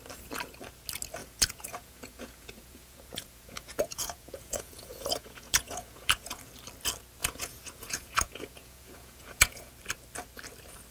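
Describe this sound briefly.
Close-up chewing of spicy raw stingray salad.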